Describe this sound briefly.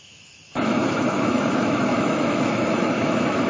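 A steady chorus of night insects, with a few short chirps and faint knocks and clatter.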